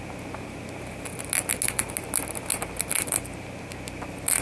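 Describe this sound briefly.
Pet mouse gnawing on a hard treat: faint, sharp little crunching clicks in quick clusters, with pauses between while it chews.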